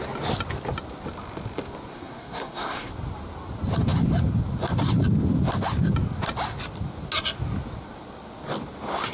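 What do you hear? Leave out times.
Kitchen knife cutting an eggplant on a wooden cutting board: irregular sharp knocks as the blade slices through and strikes the board, with a low rumble at times.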